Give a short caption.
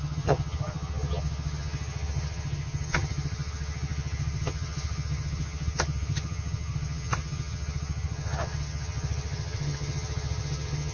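Trials motorcycle engine idling.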